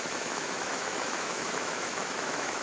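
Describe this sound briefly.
Heavy rain pouring steadily onto a concrete path and leafy plants, a dense, even hiss.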